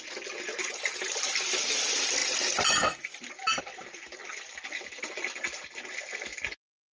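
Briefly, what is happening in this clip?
Spring water pouring from a metal spout into a metal-lined wooden trough, splashing steadily.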